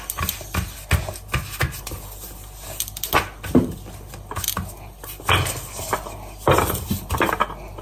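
Hands patting and slapping a ball of onion-and-green-chilli roti dough flat on a floured surface: a string of irregular soft slaps, with a few louder ones in the second half.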